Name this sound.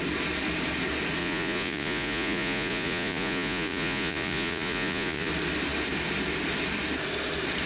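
water tap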